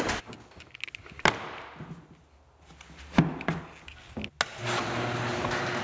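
Sharp knocks and clicks from a door and footsteps on a wooden floor and wooden stairs, a few separate hits with quiet between. About two-thirds of the way through, a steady hum comes in and continues.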